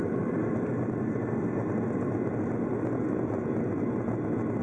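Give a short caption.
Boeing 737-800's CFM56-7B turbofan engines running steadily at taxi power, heard inside the cabin from a seat over the wing: an even hum and rush.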